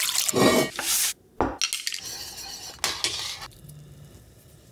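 Water poured from a glass measuring cup into a cast-iron pot for about the first second, followed by a few sharp clinks and knocks of cookware.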